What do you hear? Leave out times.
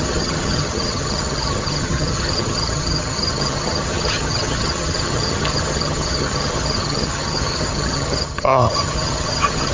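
Crickets chirping in a steady, fast pulsing trill.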